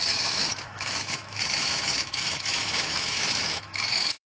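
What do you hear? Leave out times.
Wood lathe turning a large wooden blank while a hand-held chisel cuts it: a coarse scraping hiss that surges and eases in quick irregular strokes as the tool is pressed in, over the steady hum of the lathe motor.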